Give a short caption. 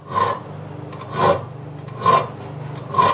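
Hand file rasping across the steel parts of a vintage Domino adjustable spanner.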